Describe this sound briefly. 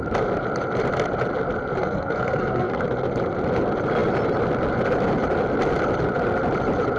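Loud, steady rushing rumble of a mountain bike ridden along a dirt singletrack, as picked up by the rider's own camera: wind over the microphone mixed with tyre noise and small rattles over the bumps.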